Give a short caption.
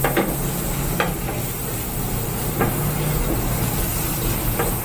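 Sliced garlic and ginger sizzling in hot oil in a wok while a wooden spatula stirs them, with a few light knocks of the spatula against the pan.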